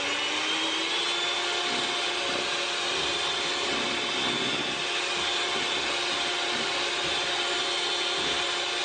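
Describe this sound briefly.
Electric hand mixer running steadily, its beaters whipping instant coffee, sugar and hot water as the mixture thickens into foam.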